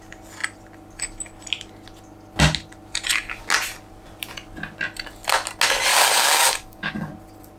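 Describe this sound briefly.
Hand work on a guitar at the bench: scattered clicks and knocks with several short scraping or rubbing strokes.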